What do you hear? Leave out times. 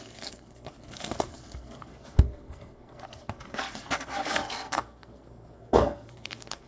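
A cardboard trading-card box being opened and a foil card pack torn open and crinkled by hand, in irregular crackling bursts, with a few sharp knocks from handling.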